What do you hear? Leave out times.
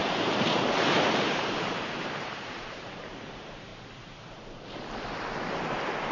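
Ocean waves washing up on the shore.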